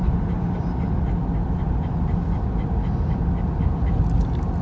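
Steady low rumble of a Mercury car's engine and tyres heard from inside the cabin while driving, with a dog panting softly close by at about three breaths a second.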